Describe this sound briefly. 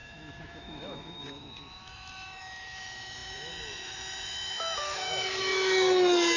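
RC plank flying wing's motor and propeller, a steady high tone that fades as the model flies off.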